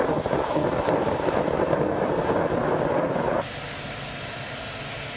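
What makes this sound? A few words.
helicopter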